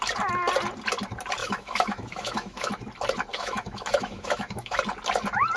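Kangal dog lapping and slurping wet, warm food from a bowl, a quick irregular run of wet smacks and clicks. Newborn puppies whine over it: one high whine falls in pitch in the first second and another rises near the end.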